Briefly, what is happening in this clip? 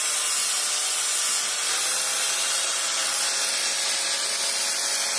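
Buildskill angle grinder with a sanding disc running steadily while sanding wood, a continuous high whine over a rasping hiss; the motor's pitch dips now and then as the disc is pressed into the wood.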